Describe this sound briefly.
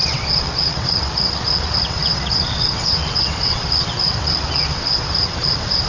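Crickets chirping in a steady, even pulse, with short bird chirps now and then and a low rumble underneath.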